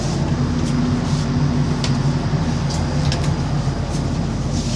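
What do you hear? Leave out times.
ThyssenKrupp traction elevator heard from inside the car: scattered clicks.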